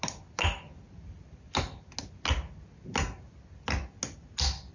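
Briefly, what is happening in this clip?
Slime being handled, giving a series of sharp, crisp pops.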